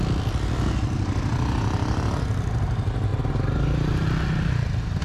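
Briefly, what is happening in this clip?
Motorcycle engine pulling away and riding, its pitch rising and falling over and over as it revs up and shifts through the gears.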